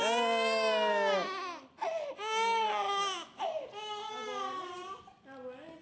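Infant crying: three long wails, each about a second and a half, the last one softer.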